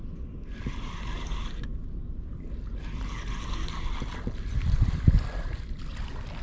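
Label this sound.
fishing reel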